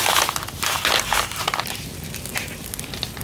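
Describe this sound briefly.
Kraft paper envelopes and their paper contents crinkling and rustling as they are handled and opened.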